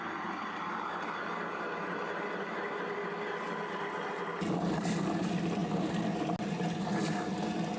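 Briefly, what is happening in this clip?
Tabletop wet grinder running, its stone rollers turning in the steel drum as soaked raw rice and sago are fed in to be ground into a fine batter.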